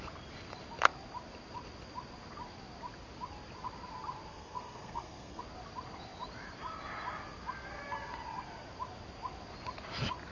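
An animal's short call repeated steadily, about three notes a second, over a faint steady high hum. A single sharp click comes about half a second in and a soft thump near the end.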